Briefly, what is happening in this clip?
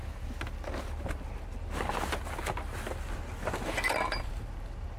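Hands rummaging through a box of discarded household items: cardboard and plastic bags rustling, with a handful of sharp clinks and knocks as hard plastic pieces are moved. A steady low rumble runs underneath.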